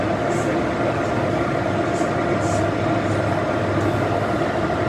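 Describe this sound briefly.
Steady running noise of a commuter train car, heard from inside: an even rumble with a constant hum and a few faint ticks.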